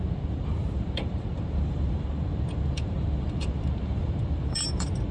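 A few light metallic clicks and clinks from hands working on parts inside an air conditioner's outdoor unit. The loudest is a quick cluster near the end. A low steady hum runs underneath.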